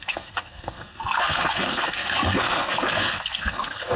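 A large burbot splashing and thrashing in the water of an ice hole as it is gaffed and hauled out. The splashing starts suddenly about a second in and keeps going.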